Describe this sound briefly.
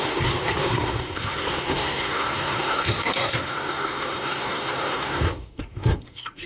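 Kitchen faucet spraying water steadily into a stainless steel sink as dishes are rinsed, with scattered clinks and knocks of dishes and a pot against the steel.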